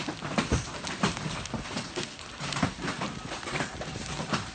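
Large hailstones, some around two inches across, pelting the ground and a metal barn roof in a dense, irregular clatter of hard impacts during a severe hailstorm.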